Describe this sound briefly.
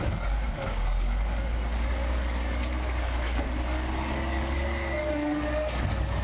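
Diesel engines of a Caterpillar 627G scraper and a Cat 825 soil compactor working under load: a steady heavy rumble.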